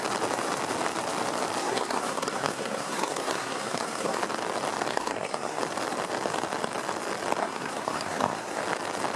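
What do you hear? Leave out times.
Rain and a stream of rainwater from the roof gutter pouring and splashing into a barrel of laundry: a loud, steady rushing splash.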